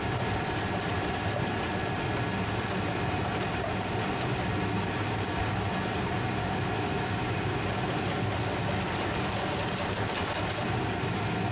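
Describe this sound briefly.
Wire whisk beating mascarpone into an egg-yolk custard in a stainless steel bowl.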